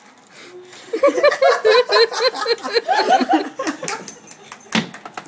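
A person laughing in a quick run of short bursts for about three seconds, then a single click about five seconds in.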